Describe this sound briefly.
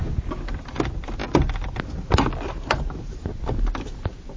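Scattered plastic clicks and knocks of a pry tool working at the dash trim around a car stereo, which is held by pressure clips along its sides.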